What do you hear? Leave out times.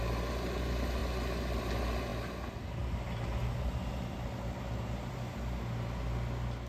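Diesel engines of a JCB 3DX backhoe loader and farm tractors running steadily with a deep, low hum.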